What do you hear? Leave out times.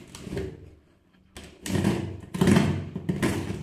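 Scissors cutting and scraping along packing tape on a cardboard box: irregular clicks and scratches.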